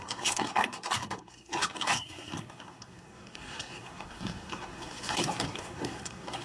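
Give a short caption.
Intel stock CPU cooler being handled and lifted off a motherboard: irregular clicks, rattles and scrapes.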